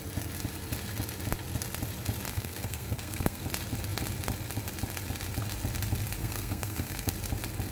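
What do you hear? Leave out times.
Flour-coated paneer cubes shallow-frying in hot oil on a flat tawa: a steady sizzle with many small crackling pops.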